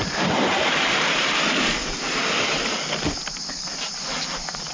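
Lengths of pine board knocking together as they are lifted off a stack, with two knocks near the start followed by a rustle that fades over a couple of seconds.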